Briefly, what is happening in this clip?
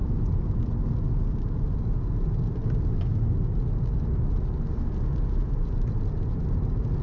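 Car driving in the rain: a steady low rumble of engine and road.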